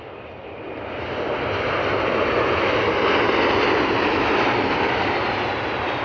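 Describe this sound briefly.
Airbus A320-214 airliner's CFM56 jet engines rushing as it lands and rolls out along the runway.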